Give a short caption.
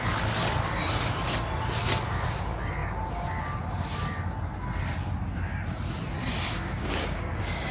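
Leafy sweet potato vines rustling and crackling irregularly as they are pulled and pushed aside by hand, with a steady low hum underneath.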